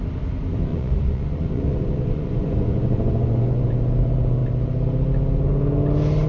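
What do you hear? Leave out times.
Motor traffic heard from inside a car cabin while moving.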